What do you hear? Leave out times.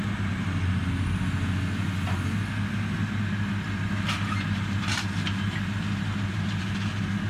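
Diesel engine of heavy demolition equipment, most likely the excavator, running steadily, with scattered sharp knocks and cracks of debris being broken.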